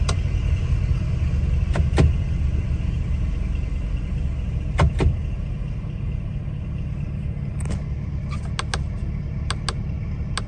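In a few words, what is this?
car engine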